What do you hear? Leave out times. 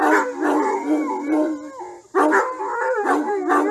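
Irish wolfhound howling in long, wavering notes, broken by short pauses.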